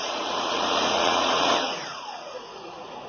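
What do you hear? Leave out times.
Table saw running and crosscutting a half-inch hardwood board on a crosscut sled.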